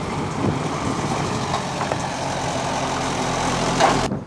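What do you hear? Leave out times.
Small narrow-gauge locomotive's diesel engine running steadily as the train moves through the station.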